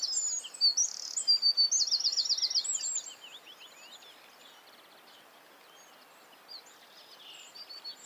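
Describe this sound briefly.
Birdsong ambience: several small birds chirping and singing rapid high trills, over a faint steady hiss.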